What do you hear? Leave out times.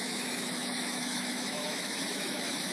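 Oil-injected rotary screw air compressor running: a loud, steady rushing noise with a faint low hum underneath.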